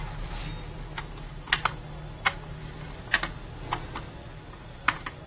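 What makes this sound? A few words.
drum unit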